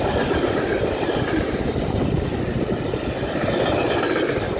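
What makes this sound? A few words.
freight train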